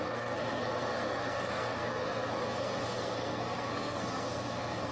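A steady mechanical drone, low and unchanging, as from a running engine or machinery.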